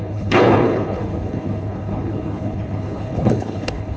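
A phone being handled close to its microphone: a brief loud rushing noise about half a second in, then sharp clicks and scrapes near the end as fingers cover the camera, over a steady low room hum.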